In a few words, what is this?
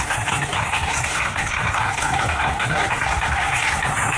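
truck engine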